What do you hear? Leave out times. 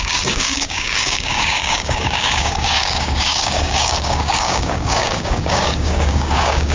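Loud, close chewing and crunching of food.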